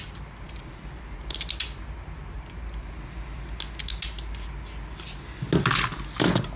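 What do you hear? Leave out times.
Scattered clicks and snaps of hand work on mains wiring: a Kincrome automatic wire stripper clamping and stripping cable, and small plastic plug-housing parts being handled.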